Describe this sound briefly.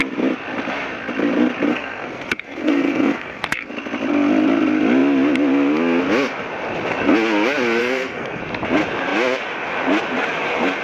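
KTM 380 two-stroke dirt bike engine revving up and down hard, its pitch rising and falling with each twist of the throttle.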